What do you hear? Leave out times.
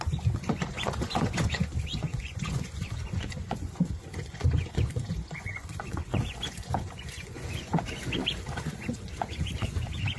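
A brood of ducklings peeping continually in many short high calls, with scattered light tapping and rustling in their bedding.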